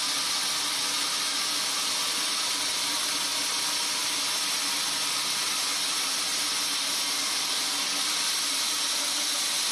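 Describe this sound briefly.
Large band sawmill running steadily, a constant mechanical drone with a strong hiss that holds the same level and pitch throughout.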